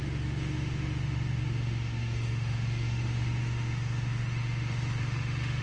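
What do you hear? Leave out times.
Engine of a remote-controlled mower running steadily as it mows, its note dipping and rising a few times with the load.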